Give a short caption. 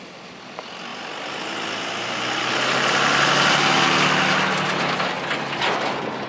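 Pickup truck engine running at a steady idle.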